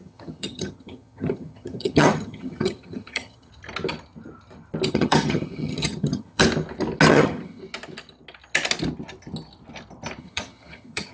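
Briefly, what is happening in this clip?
Steel bolts, nuts and mounting brackets of a lawn-mower striping kit clinking and clicking as they are fitted and threaded on by hand.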